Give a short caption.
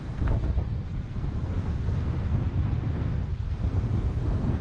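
Wind buffeting the microphone of a camera on a paraglider in flight: a loud, steady, deep rush of wind noise with no engine.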